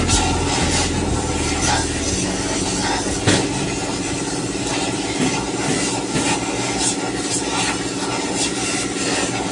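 Oxy-fuel torch flame roaring against the bent front chassis member, then cutting off about two seconds in. A steady machine hum runs underneath, with scattered metallic clicks and a sharp knock near three and a half seconds in.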